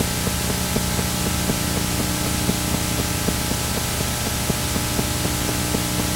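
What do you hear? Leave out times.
Low, steady hum with quick, even ticking, the running sound of a Super-8 film projector during a transfer of silent film.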